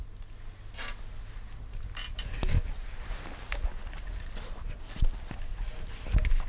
Inside the clothesshop in Baltimarket
clothesshop in Baltimarket near Baltijaam. (jaak sova)
18 April 2011, ~15:00